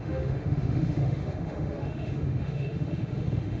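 Outdoor street noise: a steady low rumble with indistinct voices mixed in.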